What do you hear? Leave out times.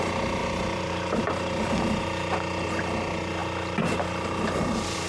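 A small engine on a fishing boat running steadily at one even pitch, with a few sharp knocks as the wet trap net is hauled in over the side.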